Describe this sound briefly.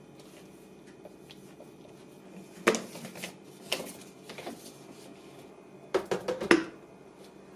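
Plastic blender cup being handled: a silicone spatula scrapes and knocks against the inside of the clear plastic cup while thick, coarsely ground almonds are stirred, in irregular knocks and scrapes.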